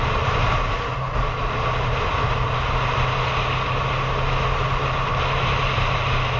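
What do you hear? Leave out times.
Honda CB750 Hornet parallel-twin motorcycle engine running steadily while cruising along a lane, with the rumble of wind on the camera microphone.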